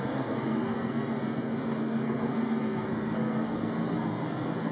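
Ford Mustang engine running steadily on a chassis dyno: an even, unchanging engine hum with no revving.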